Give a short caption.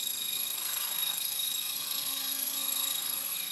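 E-flite Blade 400 electric RC helicopter in flight.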